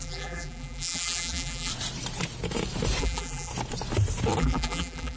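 Hands working the plastic heater blower fan of a Lada Vesta in its housing under the dashboard: rustling and scraping of plastic as it is twisted, with a longer scrape about half a second in and a sharp click or knock near the end.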